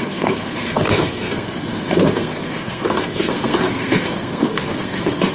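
Kittens' paws and claws scrabbling on a woven basket: faint, irregular scratches and rustles, with a sharper click about a second in and a louder scrape near the end.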